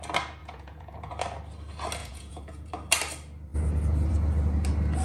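Light plastic clicks and taps from a wall-mounted toothbrush holder and toothpaste dispenser as a toothbrush is handled and taken out, the sharpest about two and a half seconds in and just before the end. A steady low hum comes in about three and a half seconds in.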